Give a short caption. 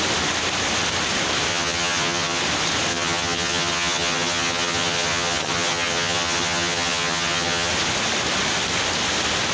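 Steady splashing of water pouring from a wall spout into a koi pond, a small garden waterfall.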